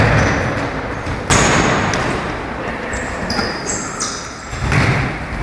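Indoor five-a-side football in a sports hall: a hard thud of the ball being struck about a second in, echoing off the hall walls, among players' running feet and short high squeaks of shoes on the court floor.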